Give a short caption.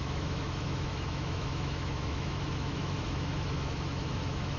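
Helicopter in flight: a loud, steady drone of engine and rotor noise, heaviest in the low end, with no change in pitch or level.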